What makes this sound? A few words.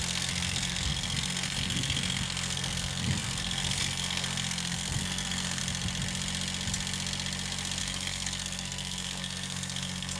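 tractor engine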